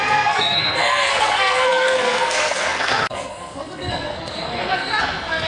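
Several voices shouting and calling out across an echoing gymnasium during a wrestling bout. A little past halfway the sound cuts off abruptly and comes back quieter, with voices still calling.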